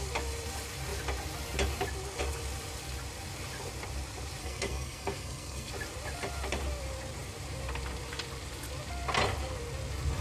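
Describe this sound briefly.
Wooden spatula stirring and scraping bitter gourd and onion in a non-stick kadai, with soft sizzling and scattered light clicks.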